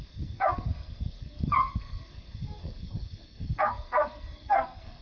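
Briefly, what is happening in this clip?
Herding dog barking: seven short, sharp barks in uneven groups, over a low rumble.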